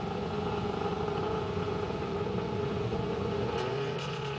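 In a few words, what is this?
rally car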